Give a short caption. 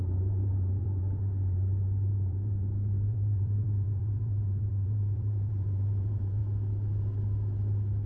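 Bombardier DHC-8 Q400 turboprop heard from inside the cabin: its six-blade propellers give a loud, steady, low drone.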